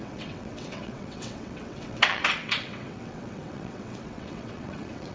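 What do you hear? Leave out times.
Sharp metallic clicks and clanks from a pressure canner's lid wing nuts being loosened by hand.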